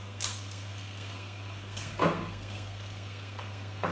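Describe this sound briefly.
A moulded plastic chair knocking on a tiled floor as it is moved.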